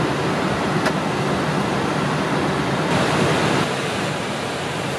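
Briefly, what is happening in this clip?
Steady rushing airflow noise on an airliner's flight deck in cruise, a smooth even hiss that shifts slightly in level a few times.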